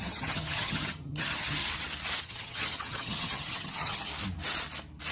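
Sheet of aluminium foil being crinkled and pressed down over a baking dish, an irregular crackling rustle.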